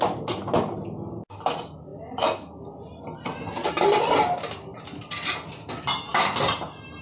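Stainless-steel pressure cooker lid and handle being handled against the pot: a series of sharp metal knocks and clanks at irregular moments, with a quick run of rapid ticks near the end.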